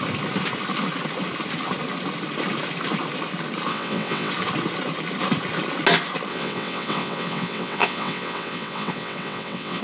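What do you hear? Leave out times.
Scattered sharp knocks of a wooden stick striking a bamboo pole.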